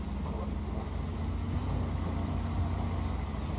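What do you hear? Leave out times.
The Komatsu PC450LC excavator's diesel engine runs steadily under hydraulic load, its pitch shifting a little as the machine swings.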